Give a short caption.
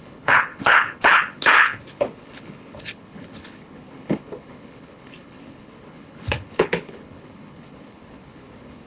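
Kitchen knife slicing button mushrooms on a wooden cutting board: four runs of about four quick cuts each, every stroke a crisp slice ending in a knock of the blade on the board.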